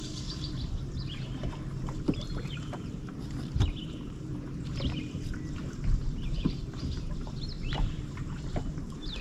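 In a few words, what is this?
trolling motor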